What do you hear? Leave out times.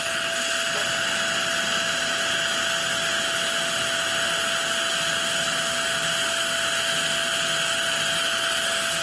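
Surgical suction hissing steadily while a dental implant drill in a contra-angle handpiece bores the implant site through a surgical guide.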